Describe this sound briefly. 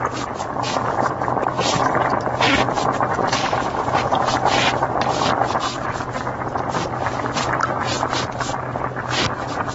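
A pot of stew bubbling steadily at a boil over a wood fire.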